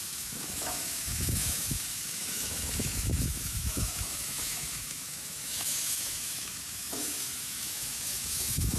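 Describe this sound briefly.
Pork chops sizzling on a grill over open flame, a steady hiss, with a few light clicks of metal tongs on the grate. Short low rumbles come and go a few times.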